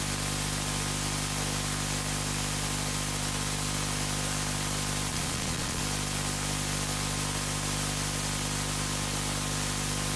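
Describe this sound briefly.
Steady hiss with a constant low electrical hum underneath, unchanging throughout: the recording's noise floor.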